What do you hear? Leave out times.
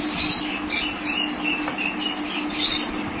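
Pencil scratching on paper in short, irregular strokes as an outline is sketched.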